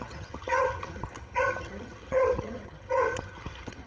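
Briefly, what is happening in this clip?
A dog barking steadily.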